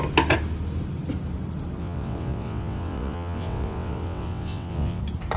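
Low steady room hum with a few light clinks of tableware, chopsticks and spoons against dishes, about half a second in and again near the end.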